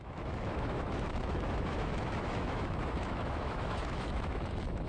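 Storm-force wind buffeting the microphone: a loud, steady, rumbling rush of gusts with the low end churning throughout.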